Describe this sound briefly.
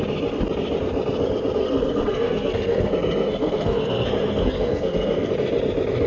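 LGB IVK narrow-gauge steam locomotive model running with its train on garden-railway track, its built-in mfx sound playing: a steady, continuous running sound with the wheels rolling on the rails.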